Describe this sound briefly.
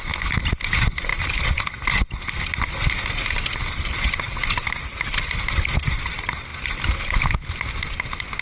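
Mountain bike descending a rough dirt trail at speed, recorded on the bike: wind rushing over the microphone, with continual rattles and knocks from the bike and tyres over bumpy ground.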